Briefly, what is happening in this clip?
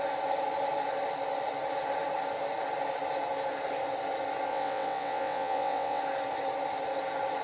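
Milling machine running steadily with its cutter spinning in a right-angle head against the boiler's end plate, giving a constant mechanical hum with a higher whine over it.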